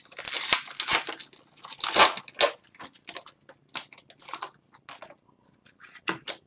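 An Upper Deck Series 1 hockey card pack's wrapper being torn open and crinkled for about three seconds. Then a few short soft swishes and clicks as the stack of cards is pulled out and thumbed through.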